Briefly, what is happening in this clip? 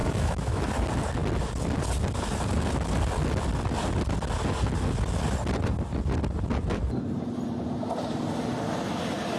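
Trains passing at speed on the next track, heard from an open window of a moving train.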